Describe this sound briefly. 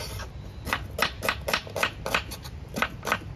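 A knife chopping on a cutting board, the strokes coming quicker and quicker.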